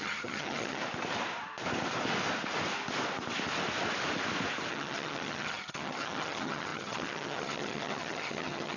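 Heavy gunfire: many rapid shots overlapping into a dense, continuous crackle, with only brief lulls.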